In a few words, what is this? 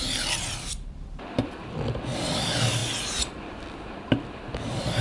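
grinder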